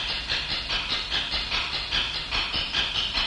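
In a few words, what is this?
rhythmic hiss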